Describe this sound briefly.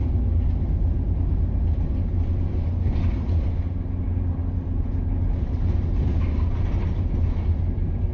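Alexander Dennis Enviro 400 double-decker bus on a Dennis Trident chassis on the move, heard from a seat in the saloon: a steady low engine and road rumble.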